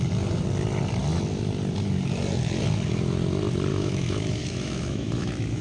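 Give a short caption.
Several Kawasaki KLX dirt bikes, four-stroke singles, racing past on a motocross track. Their engines run hard without a break, revving up and down through the whole stretch.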